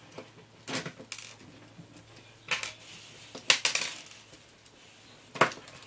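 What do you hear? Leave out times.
Lego Technic plastic parts clicking and clattering in the hands as a stiff part is worked out of a wheel hub assembly: irregular light clicks, some in quick little clusters.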